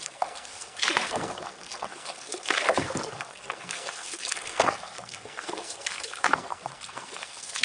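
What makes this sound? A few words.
canoe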